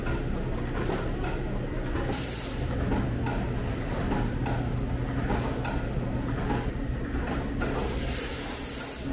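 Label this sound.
factory machinery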